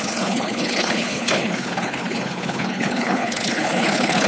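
Diesel engines of a farm tractor and a JCB backhoe loader running steadily together, a continuous mechanical drone.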